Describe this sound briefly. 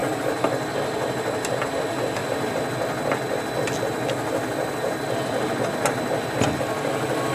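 Scott stainless steel paddle-and-ribbon mixer running under its electric drive, its paddle shaft turning with a steady mechanical hum and a constant high whine.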